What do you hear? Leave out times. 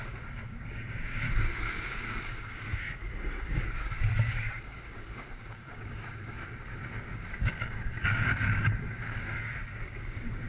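Ski-slope descent heard from a rider-worn camera: edges scraping and hissing over packed, groomed snow, with wind buffeting the microphone. The noise swells with several turns.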